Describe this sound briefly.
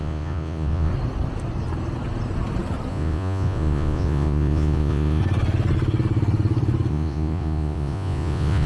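Street traffic: engines of passing vehicles running.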